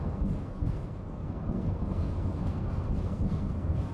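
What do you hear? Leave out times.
Tram running along its track, heard on board: a steady low rumble of wheels on rail with scattered light clicks.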